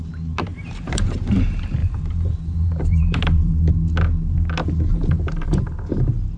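Irregular knocks and rattles from a landing net and a bass being handled against a fishing kayak, over a steady low hum.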